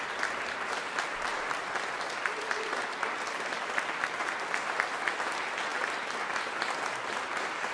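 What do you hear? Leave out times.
Audience applauding steadily, a dense mass of hand claps with sharper individual claps standing out.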